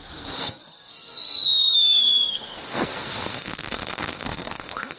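Röder Schockerlino whistling firecracker going off. A short hiss is followed by a loud whistle that falls slowly in pitch for about two seconds. About three seconds in it bursts into a couple of seconds of crackling pops.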